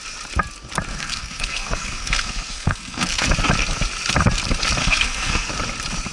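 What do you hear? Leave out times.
Mountain bike riding down a dirt singletrack, heard from a camera mounted on the bike: tyres rolling over dirt and leaf litter, with frequent clicks and rattles from the bike over bumps.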